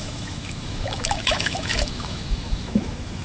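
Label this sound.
water splash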